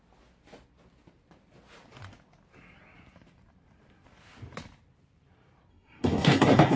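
Handheld phone being picked up and carried, with a few small knocks and clicks, then about a second and a half of loud rustling right against the microphone near the end.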